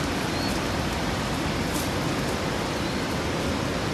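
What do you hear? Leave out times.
Steady outdoor background hiss.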